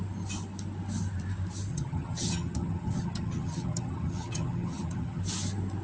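Ballpoint pen tip tapping dots onto paper: light, irregular ticks about two a second, a few of them slightly longer. A steady low hum runs underneath.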